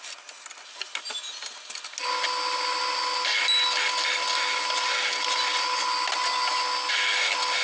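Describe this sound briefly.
Wooden pieces knocking together as they are handled.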